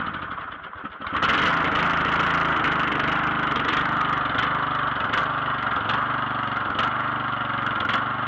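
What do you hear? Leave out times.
Bolens lawn tractor's engine cold-started with the key on a low battery: two short bursts of starting.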